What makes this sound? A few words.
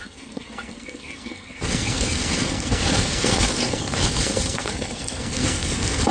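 cleaver chopping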